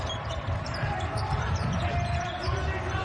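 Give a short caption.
A basketball being dribbled on a hardwood court, with short sneaker squeaks from players cutting on the floor, amid voices from the court.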